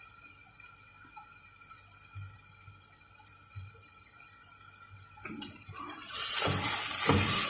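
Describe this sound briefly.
Chicken pieces sizzling in a hot stainless steel pot while a spatula stirs and scrapes them, with knocks against the pot. The sizzle comes in two loud spells.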